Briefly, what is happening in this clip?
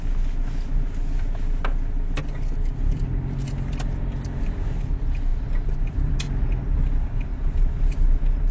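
A car driving, heard from inside: steady low engine and road rumble with scattered light rattling clicks.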